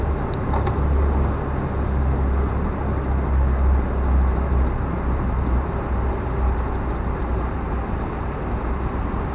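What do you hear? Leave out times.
Steady rushing noise of wind and tyres picked up by a handlebar-mounted action camera on a moving road bike, with motor traffic on the road.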